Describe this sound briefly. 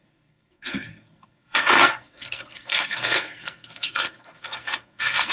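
Hands rubbing and rustling a soft grey item in a series of short scraping strokes.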